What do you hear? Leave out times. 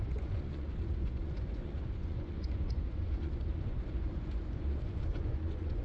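Steady wind rumble on the microphone while riding along a wet street, with road noise and scattered small clicks and knocks.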